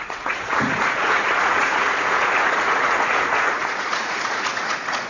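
An audience applauding. The clapping starts abruptly, is at full strength within about a second, and thins out near the end.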